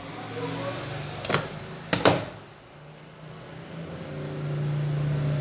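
Two sharp metal clicks about one and a half seconds in, from crimping pliers closing on a wire, over a steady low droning hum that grows louder toward the end.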